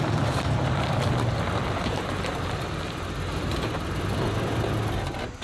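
SUV engine running steadily as the vehicle pulls in and stops, with a single click about four and a half seconds in, then the engine shuts off just before the end.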